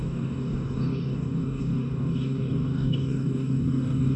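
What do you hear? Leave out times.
A steady low mechanical hum, like a distant motor.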